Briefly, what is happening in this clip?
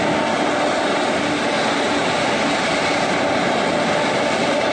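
Boeing 777 jet engines running at taxi power, a steady loud rush with a faint whine that slowly shifts in pitch as the airliner rolls past.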